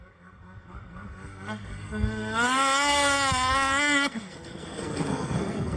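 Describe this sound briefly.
Snowmobile with a Straightline Performance ultralight aftermarket muffler making a full-throttle pull.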